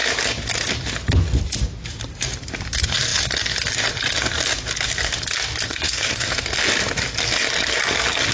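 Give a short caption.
Foil wrappers of 2018 Illusions football card packs being torn open and crinkled by hand, in bursts with a few short pauses and occasional soft knocks.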